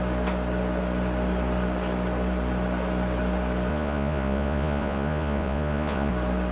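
Steady hum and hiss with a low throb that pulses about two or three times a second.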